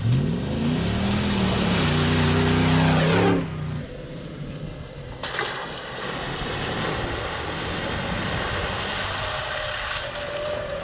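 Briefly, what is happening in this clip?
Toyota 4Runner engine revving.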